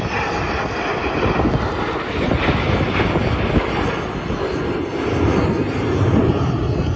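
Military jet formation flying over, a loud continuous rush of jet engine noise that swells twice.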